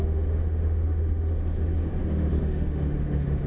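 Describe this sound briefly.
Car engine running with tyre and road noise: a loud, steady low drone.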